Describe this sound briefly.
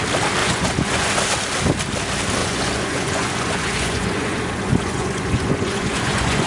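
A fishing boat's engine running steadily, with water washing and splashing along the hull and wind buffeting the microphone.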